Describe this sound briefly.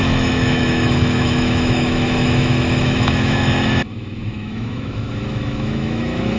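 Quad (ATV) engine running on the move along dirt tracks, its revs rising and falling repeatedly with the throttle.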